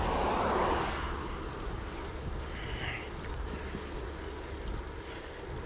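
Wind buffeting the microphone of a moving bicycle, a steady low rumble with a louder rushing swell about half a second in.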